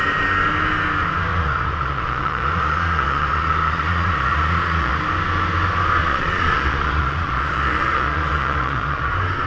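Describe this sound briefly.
Snowmobile engine and track running at speed, heard from on the sled, the engine pitch rising and falling with the throttle.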